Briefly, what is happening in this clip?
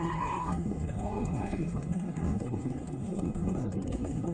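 Men on a racing bullock cart yelling drawn-out calls that rise and fall in pitch, urging the bulls on, several times.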